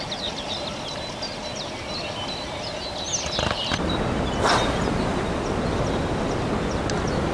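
Small birds chirping and singing faintly over a quiet background, the calls thinning out in the second half. A single sharp knock sounds about four and a half seconds in.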